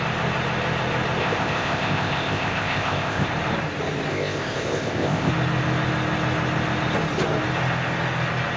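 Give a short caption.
Goldhofer towbarless aircraft tug's engine running steadily, with a few brief higher tones coming and going over it.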